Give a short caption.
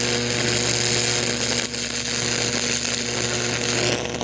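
High-voltage electric arc burning into a pumpkin's skin from a probe tip.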